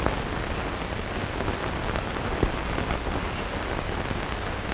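Steady hiss and crackle from an old film print's soundtrack, with a few scattered pops, one clearer about two and a half seconds in.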